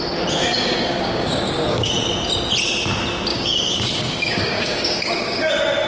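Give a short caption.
Basketball game sounds on a hardwood court: sneakers squeaking many times in short high-pitched chirps as players cut and stop, with the ball bouncing.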